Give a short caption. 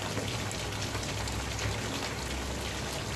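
Steady rain falling into a sheet of standing water on a flat rooftop: a dense, even hiss of drops splashing on the water's surface. A low hum underneath swells and fades.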